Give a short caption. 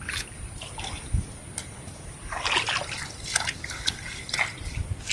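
A cow's hooves sloshing and squelching through shallow water and mud as it wades and grazes, in irregular splashes.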